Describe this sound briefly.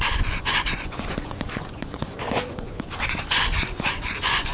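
Rapid, rhythmic panting breaths close to a cat-mounted camera as the cat walks, with rustling and low thumps from its movement and steps.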